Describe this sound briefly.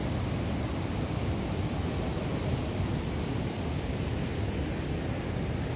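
Düden Waterfall's falling water rushing: a loud, steady, unbroken wash of noise.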